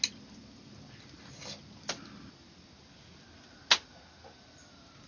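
Eating rice and fish curry by hand from a steel plate: a few sharp clicks as fingers and bangles strike the metal plate, the loudest a little past halfway, over a faint steady high-pitched hum.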